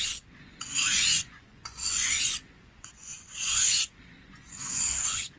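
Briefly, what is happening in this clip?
Carving knife blade drawn across a wet whetstone in edge-trailing, stropping-type polishing strokes.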